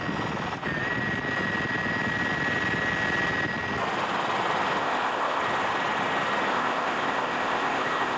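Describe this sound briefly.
Helicopter noise heard from aboard the aircraft.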